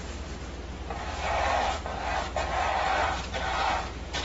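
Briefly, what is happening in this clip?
Small paintbrush loaded with oil paint stroking across a stretched canvas.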